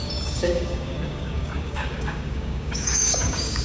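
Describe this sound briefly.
Siberian husky whining.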